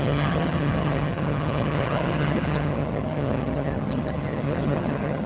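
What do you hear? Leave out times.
Twin-engine Airbus jet airliner at takeoff power.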